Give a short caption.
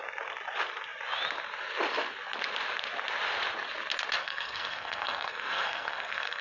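Dry grass tinder and kindling catching fire from a large fire starter, burning with a steady hiss and crackle and a few sharp snaps.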